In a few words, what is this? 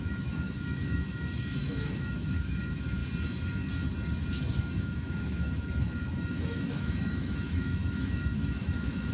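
freight train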